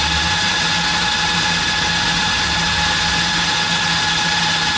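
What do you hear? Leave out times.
HP ProLiant DL380p G8 rack server's cooling fans running during boot: a steady whir with a constant high whine and a low hum.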